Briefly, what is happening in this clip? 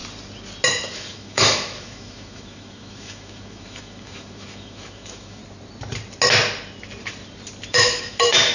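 Kitchen utensils and dishes knocking and clinking in short irregular clusters.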